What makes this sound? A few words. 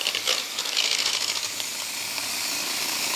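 hand mixer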